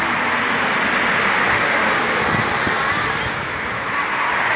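Steady road traffic noise of cars passing on the road. The sound cuts out for a moment near the end.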